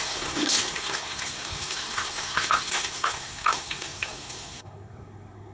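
An egg frying in very hot olive oil, sizzling with sharp spattering pops while a slotted spatula bastes it and lifts it out of the pan. The frying cuts off suddenly about four seconds in.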